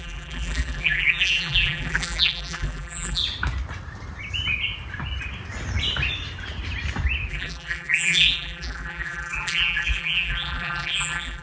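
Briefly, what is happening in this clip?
Many small birds chirping, faint: short high calls overlapping and coming in irregular clusters.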